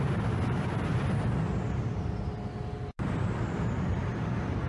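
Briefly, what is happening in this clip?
A car ferry's diesel engines rumbling while the ferry comes into its slip to dock.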